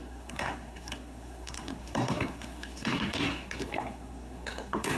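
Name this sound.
tapping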